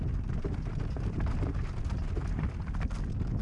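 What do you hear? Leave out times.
Heavy wind buffeting on the camera microphone mixed with a mountain bike's tyres rolling fast over a loose gravel trail, with frequent small rattles and clicks as the bike runs over stones.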